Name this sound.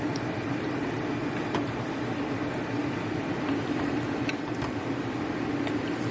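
pouring liquid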